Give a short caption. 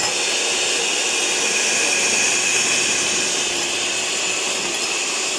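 Electric hand mixer running steadily with a high whine, its twin wire beaters whipping cream in a glass bowl.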